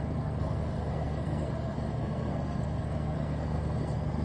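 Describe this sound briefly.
FV432 armoured personnel carrier's diesel engine idling steadily, heard close from the hull roof.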